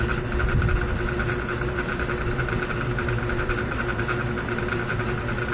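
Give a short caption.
Steady room hum and hiss, with a few soft low thumps scattered through it.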